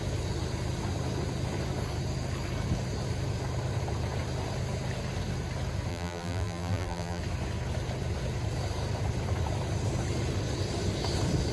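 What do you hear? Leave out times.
Freight train running by: a steady, unbroken rumble and rattle of the rolling cars on the rails.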